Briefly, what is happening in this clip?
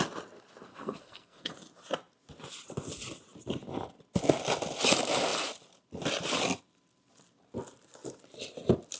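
A parcel being opened by hand.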